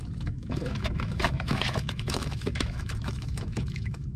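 Live tilapia flopping in the wooden boat's hull: irregular wet slaps and clicks against the planks and each other, over a steady low rumble.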